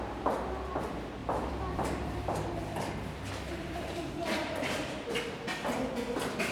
Olsztyn, Polska - Heels in the tunnel from distance